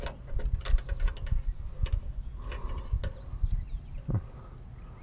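Clicks and light knocks of a dipstick cap being twisted loose and the dipstick drawn out of the oil fill tube of a Briggs & Stratton 16 HP lawn-tractor engine, over a low rumble.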